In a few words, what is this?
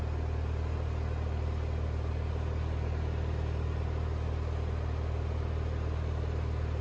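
LED whip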